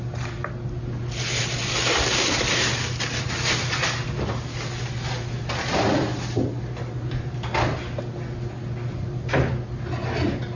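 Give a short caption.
Water splashing and running in a stainless steel sink around a bowl of cut cabbage and broccoli, in two spells, with scattered knocks and clatter against the sink and bowl. A steady low hum runs underneath.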